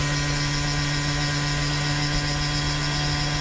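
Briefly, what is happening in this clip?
Motorized bicycle's small single-cylinder engine running steadily under way.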